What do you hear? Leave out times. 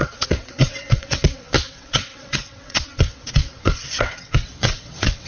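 Knife chopping on a board.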